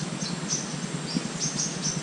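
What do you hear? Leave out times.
Outdoor ambience.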